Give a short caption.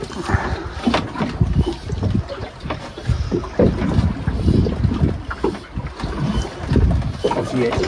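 Wind buffeting the microphone and waves slapping against the hull of a small drifting boat, in irregular low surges.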